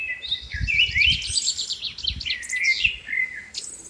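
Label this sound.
bird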